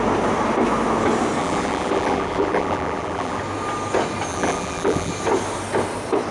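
Mark 3 coaches of a CrossCountry HST rolling slowly past, their wheels clacking over rail joints and points in sharp, irregular clicks, one or two a second, over a steady rolling noise. A brief faint wheel squeal comes near the middle.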